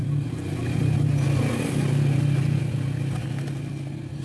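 A motor vehicle's engine running close by, with a steady low hum that grows loudest about a second in and then slowly fades away.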